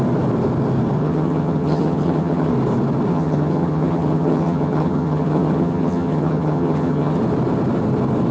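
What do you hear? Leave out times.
Steady cabin noise of an Airbus A330-200 in flight, heard from a window seat: an even, unbroken rush of engines and airflow, strongest in the low range.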